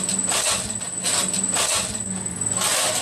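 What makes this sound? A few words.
maracas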